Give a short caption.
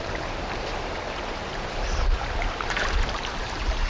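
River water flowing steadily.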